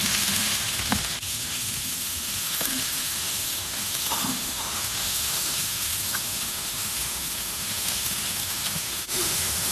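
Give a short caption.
Pieces of floured bream sizzling in hot oil in a wide pan, a steady dense sizzle.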